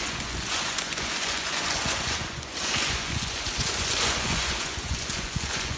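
Clear plastic packaging bags crinkling and rustling as they are handled up close, in uneven surges.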